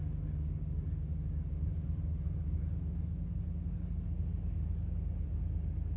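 A car cruising at motorway speed: a steady low drone of engine and tyre noise on the road surface.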